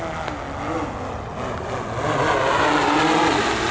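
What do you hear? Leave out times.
DJI Matrice 200-series quadcopter's propellers whining as it flies fast straight back toward the pilot, growing louder as it closes in. The pitch of the tones rises and falls as the motors change speed.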